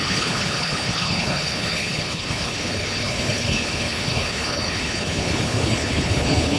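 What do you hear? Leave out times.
A container freight train hauled by an electric locomotive approaches and passes on a curve, its wheels squealing in several steady high tones over the rolling rumble of the wagons.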